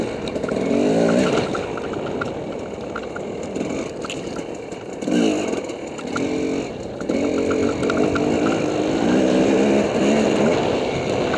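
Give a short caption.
Dirt bike engine being ridden hard, its pitch rising and falling with the throttle.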